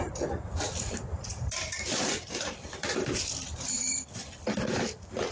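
Metal hand tools clinking and clanking as they are handled, irregular sharp clicks with no steady motor sound.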